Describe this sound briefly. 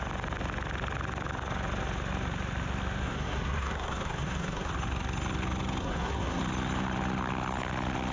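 Bell 430 twin-turbine helicopter hovering close by.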